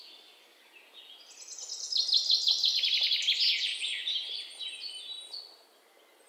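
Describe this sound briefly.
Birds singing.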